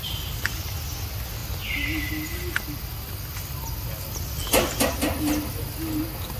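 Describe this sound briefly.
Outdoor ambience.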